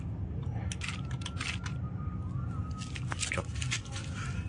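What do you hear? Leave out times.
Toy remote-control monster truck being handled and run.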